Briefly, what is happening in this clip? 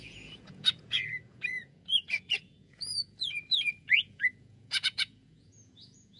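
Male cucak ijo (green leafbird) singing: bouts of fast, rapidly repeated notes mixed with varied whistled and chattering phrases, broken by short pauses.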